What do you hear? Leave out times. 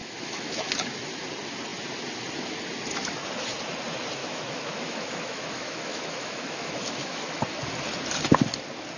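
Steady rush of a shallow rocky stream.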